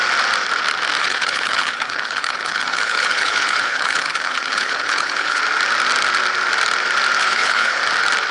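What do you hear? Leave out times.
Winged 360 sprint car's V8 engine running hard at racing speed, heard from an in-car camera.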